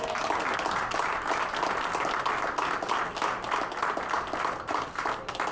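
A small group of people applauding, many hands clapping in a dense, irregular patter.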